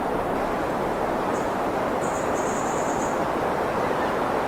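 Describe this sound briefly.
Steady faint outdoor rushing hiss, with thin high-pitched chirps from a small animal over it.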